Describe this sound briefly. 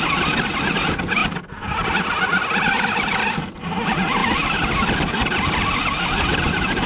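Radio-controlled car's motor and gears whining as it drives, heard up close from a phone mounted on the car.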